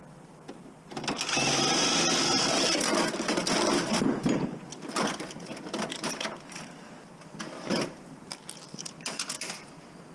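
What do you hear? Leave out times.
Metal computer parts and screws clattering and clicking as a desktop PC is dismantled.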